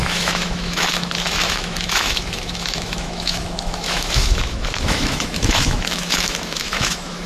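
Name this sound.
footsteps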